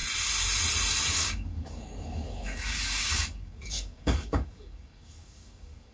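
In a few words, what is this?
aerosol spray can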